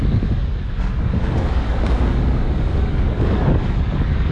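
Holden Adventra AWD wagon climbing a steep loose-rock track, heard from an outside-mounted microphone. Wind buffets the microphone over a steady low rumble of engine and tyres crunching on gravel.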